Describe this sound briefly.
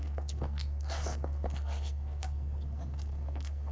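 Close-miked chewing and biting of fried chicken and chicken biryani eaten by hand, with many sharp wet clicks and smacks throughout, over a steady low hum.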